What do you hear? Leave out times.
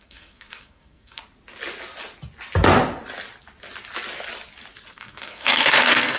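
Rustling and crinkling of packaging being handled.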